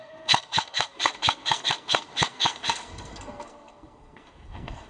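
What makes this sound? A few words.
airsoft gun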